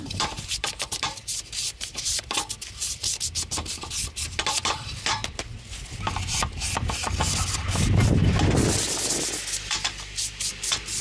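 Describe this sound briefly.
Wood being sanded for a bird box.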